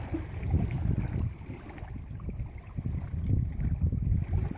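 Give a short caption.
Wind buffeting the microphone, with small waves lapping.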